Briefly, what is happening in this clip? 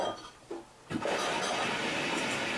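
Samsung EcoBubble front-loading washing machine tumbling a colour wash. The drum pauses.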